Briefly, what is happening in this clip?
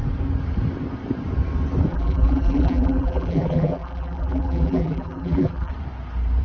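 Link-Belt 490 X4 crawler excavator's diesel engine working under load, swelling and easing as the machine digs, swings and dumps, with irregular knocks and clatter from the bucket and dirt.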